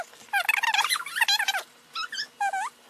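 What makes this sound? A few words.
pet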